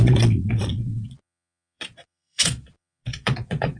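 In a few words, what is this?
screwdriver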